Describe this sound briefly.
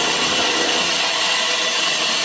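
Vertical band saw ripping a thick timber beam lengthwise.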